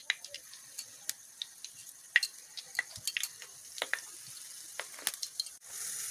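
Suji gulab jamun dough balls frying gently in lightly heated oil: faint, scattered crackles and pops. About five and a half seconds in, a steadier sizzle starts.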